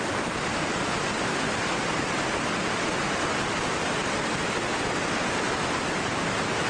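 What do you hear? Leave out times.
Choshi Otaki, a broad waterfall, pouring into its plunge pool: a loud, steady rush of falling water that stays even throughout, without a break.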